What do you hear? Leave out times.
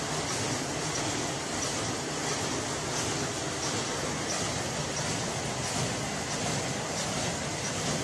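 Wet-wipe packaging line running steadily: conveyor belts carry packs through a checkweigher amid continuous machine noise with a high hiss and a faint, fast, even rhythm.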